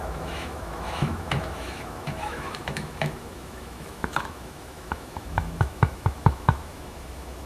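Steel pot of chocolate mixture on the heat, stirred with a wooden spatula: faint scraping and a few soft clicks, then a quick run of about ten sharper clicks in the second half.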